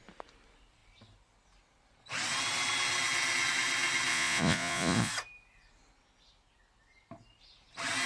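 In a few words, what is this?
drill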